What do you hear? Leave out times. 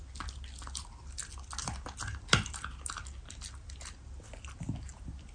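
A black Shiba Inu chewing and crunching its food: a long run of faint, irregular crunches.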